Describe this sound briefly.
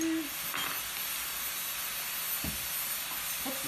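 A few sharp clicks and knocks of a small hand tool on a small part at a workbench, over a steady background hiss.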